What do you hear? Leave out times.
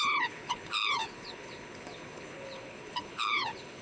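Waterfowl honking.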